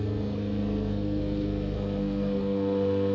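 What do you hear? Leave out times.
Turbocharged Mazda FE four-cylinder engine running hard under load on a dyno. Its note holds fairly steady.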